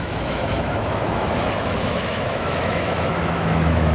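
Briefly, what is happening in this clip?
Airbus A320 corporate jet's CFM56 engines running on final approach to land: a steady jet rumble with a faint high whine, mixed with road traffic passing close by.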